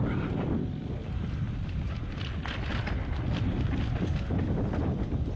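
Wind rumbling on the action camera's microphone during a mountain bike ride on a dirt trail, with tyre noise and the bike rattling. A run of short clicks and rattles comes in the middle and another near the end.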